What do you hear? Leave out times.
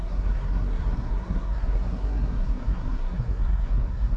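A car driving: a steady, unbroken rumble of engine and road noise.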